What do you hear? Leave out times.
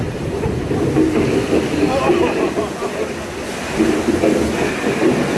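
Steady rushing water and a deep rumble around a river-rapids raft, with riders' voices and laughter breaking through at times.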